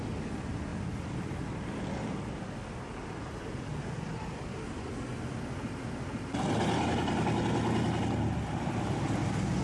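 Pickup truck engines running in slow street traffic. About two-thirds of the way through, a nearer truck engine comes in suddenly louder.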